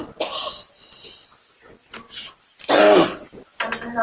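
A person clearing their throat and coughing in short bursts, a couple near the start and the loudest about three seconds in.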